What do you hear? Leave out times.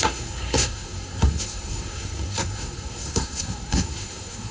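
Cardboard jigsaw puzzle pieces being handled and set on a table: faint, scattered clicks and taps at irregular intervals, with near silence and a low room hum between them.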